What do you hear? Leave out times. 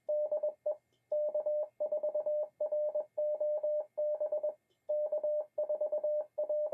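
Morse code sidetone from a ham radio transceiver: a steady tone of about 600 Hz keyed on and off in dots and dashes with short pauses between characters, sent by the radio's built-in memory keyer. It is the sidetone of a CW call being transmitted over and over for the Reverse Beacon Network to pick up.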